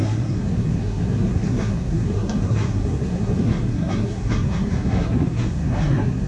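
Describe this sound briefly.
A 25T passenger coach running on the rails, heard from inside the carriage: a steady low rumble of wheels and bogies.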